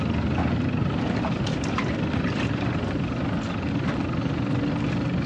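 Steady low rumble of wind and lapping water, with a few faint ticks.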